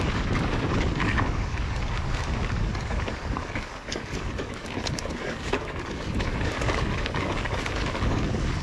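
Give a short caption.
Wind rushing over a helmet- or bike-mounted GoPro microphone as a Commencal Meta HT hardtail mountain bike rolls down a rough dirt trail, its tyres crunching and the bike rattling and knocking over bumps.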